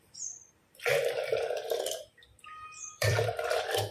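Thick blended batter sloshing and pouring from a mixer-grinder jar into a steel pot, in two bouts about a second in and near the end. A bird chirps briefly in the background.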